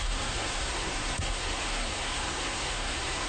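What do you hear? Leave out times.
Computer mouse clicking as colour-picker values are adjusted.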